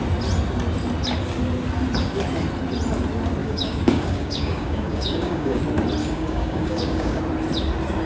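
Short high bird-like chirps, each sweeping downward, repeating about two a second over a steady low rumble from a 221 series electric train pulling away. A single sharp click comes about halfway through.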